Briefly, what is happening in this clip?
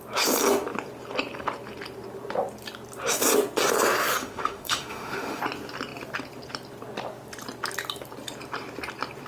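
Close-miked eating: wet chewing and lip smacking of saucy rosé fettuccine and meatballs.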